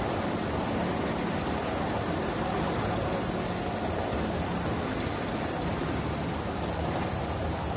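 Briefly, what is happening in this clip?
Miniature railway train running steadily along the track, heard from the cab of its class 31 model locomotive: a continuous, even running noise with no breaks or changes.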